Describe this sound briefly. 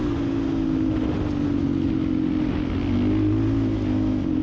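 Yamaha Raptor 660 ATV's single-cylinder four-stroke engine under way on a trail, its pitch rising and falling again and again as the throttle opens and eases off.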